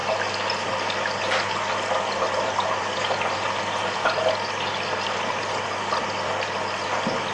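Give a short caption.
Washing machine taking in water: a steady rush of water with a low hum.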